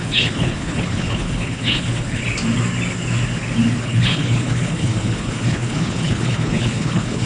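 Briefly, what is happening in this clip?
Outdoor ambience with a steady low hum.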